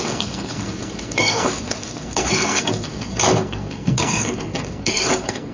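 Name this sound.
spatula on wok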